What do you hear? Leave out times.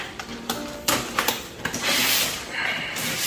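A cardboard box being opened by hand: a box cutter slitting the packing tape, with scrapes, rustles and light knocks as the box is turned over.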